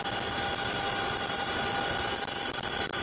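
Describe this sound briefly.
CH-47 Chinook helicopter heard from inside the cabin in flight.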